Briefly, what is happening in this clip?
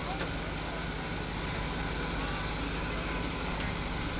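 Farm tractor engine running steadily while pulling a hay ride wagon.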